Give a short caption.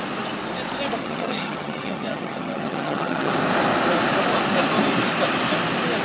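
Steady wash of sea surf on a rocky shore, an even noise that holds at one level throughout.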